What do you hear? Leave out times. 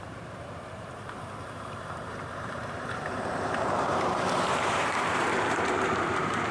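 A tugboat's Caterpillar diesel engines working hard, with a steady low drone under a rushing noise of engine and propeller wash.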